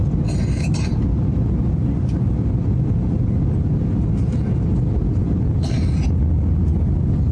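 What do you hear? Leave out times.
Steady loud cabin rumble of an airliner in flight: engine and airflow noise heard from inside near the wing.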